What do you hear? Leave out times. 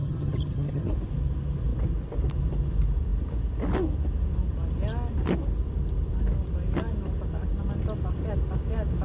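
Inside a car driving on a snow-covered road: a steady low rumble of engine and tyres, with a voice heard over it at times.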